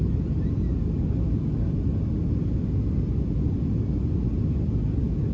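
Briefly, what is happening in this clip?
Steady low cabin roar of a Boeing 737 in flight, its jet engines and rushing airflow heard from a window seat over the wing. The airliner is on approach with its flaps extended.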